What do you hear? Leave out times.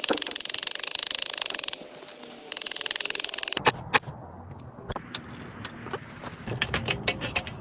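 Hammer peening over a rivet on a leather strap against a steel post anvil: three separate taps.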